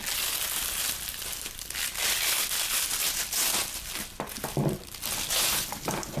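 Plastic packaging crinkling and rustling continuously as a new purse strap is unwrapped and pulled out by hand.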